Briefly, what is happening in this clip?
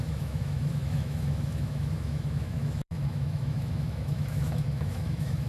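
Steady low rumble of a gas stove burner heating a pan of simmering mung bean stew, with a few faint ticks.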